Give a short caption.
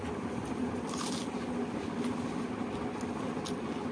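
Fingers squishing and mixing steamed rice on a banana leaf, with soft chewing and a few small crackles and clicks.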